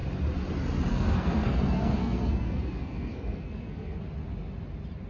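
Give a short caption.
Road traffic.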